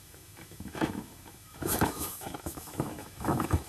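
Cardboard retail box handled and turned over in the hands: a sharp tap about half a second in, another about one and a half seconds in, then a short run of taps and scuffs near the end.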